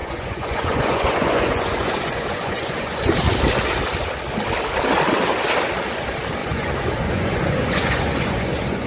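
Sea surf washing over shore rocks, with wind rumbling on the microphone. About one and a half seconds in there are four light, sharp ticks about half a second apart.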